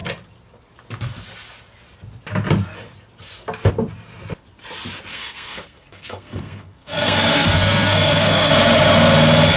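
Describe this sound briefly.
Cordless drill driving screws into plywood.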